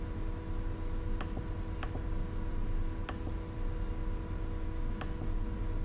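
Computer mouse clicking: about six short, sharp clicks a second or so apart, over a faint steady hum.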